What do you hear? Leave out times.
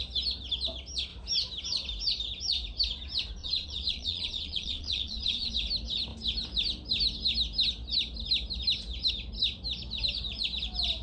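A brood of newly hatched chicks peeping nonstop, many high, short, downward-sliding peeps overlapping into a dense chorus, over a steady low hum.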